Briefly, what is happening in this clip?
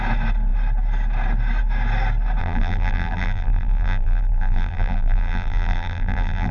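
Polaris RZR side-by-side running along a rough dirt trail, heard from inside the open cab: steady engine and drive noise.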